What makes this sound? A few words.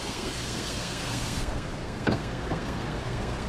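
running water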